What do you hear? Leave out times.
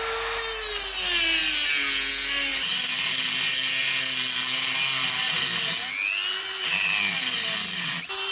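Dremel 3000 rotary tool running at high speed, its whine sagging and wavering in pitch as the grinding bit is pressed into the steel seat frame.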